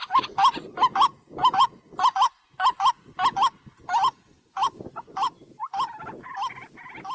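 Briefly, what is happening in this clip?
White-breasted waterhen calling.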